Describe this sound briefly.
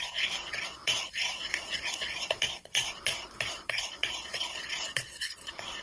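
Metal table knife stirring and smearing frosting on a ceramic plate: a soft, continuous scraping with irregular light clicks as the blade taps and drags on the plate.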